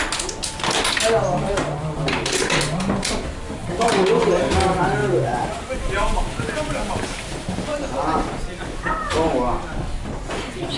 Mutianyu, Great Wall, China
walking, great wall of China, people
10 April 2010, 12:45